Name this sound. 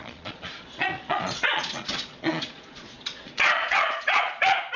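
dog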